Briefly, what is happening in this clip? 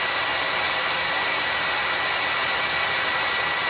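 Revlon handheld hair dryer running steadily: a constant rush of blown air with a thin, steady whine.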